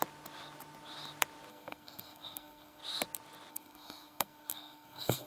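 A small blade scraping and prying at the metal lugs and spring bar of a mesh watch strap, seized by rust, with about five sharp metallic clicks among quieter scratching.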